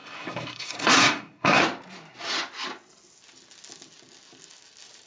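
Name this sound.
wax sizzling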